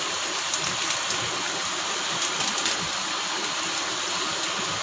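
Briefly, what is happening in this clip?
Chicken pieces sizzling as they fry in oil in a pot: a steady hiss with a few faint clicks.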